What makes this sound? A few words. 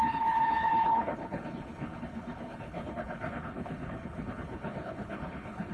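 steam locomotive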